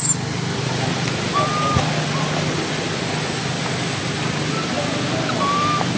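Steady outdoor background with a constant low hum and hiss, and two short high whistled calls, about one and a half seconds in and again near the end.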